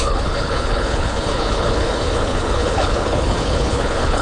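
Steady road and engine rumble heard from inside a moving car's cabin, with a brief hiss right at the start.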